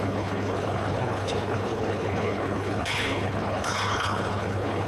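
Metal spoon stirring a pot of chicken stew in a stainless steel pot, with brief scrapes and clinks against the pot about three seconds in and again about a second later, over a steady low hum.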